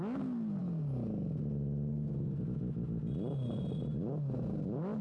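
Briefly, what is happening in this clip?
Sport motorcycle engines idling.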